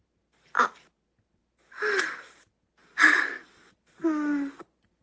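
Five short human vocal bursts played one after another, with short silences between. They are breathy gasps and sigh-like sounds, each under a second long, and one near the middle is voiced with a falling pitch. They are recorded nonverbal emotional vocalizations, samples from an emotion-recognition dataset.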